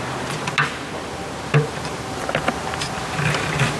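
Footsteps on a dusty concrete floor: four separate steps about a second apart, the first the loudest, over a faint steady low hum.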